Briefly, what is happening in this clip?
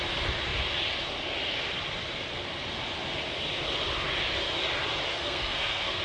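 Boeing 747-8 Freighter's four GEnx turbofan engines running loud and steady, with a high thin whine over the jet noise.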